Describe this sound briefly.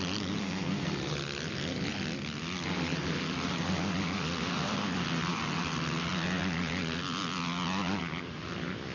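Motocross bikes racing, their engines revving up and falling away again and again as riders work the throttle, with more bikes droning further round the track.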